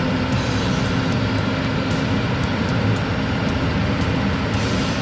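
Heavy farm machinery's diesel engine running steadily under load, with a few light clicks now and then.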